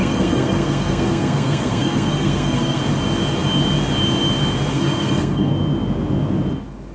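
Flour mill machinery running: a dense, steady mechanical hum with a thin high whine over it, heard from a film's soundtrack through the hall's speakers. It stops abruptly near the end.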